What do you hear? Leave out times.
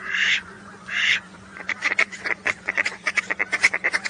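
Recorded calls of whistling ducks: rapid runs of high, whistled notes from several birds, over a steady low hum.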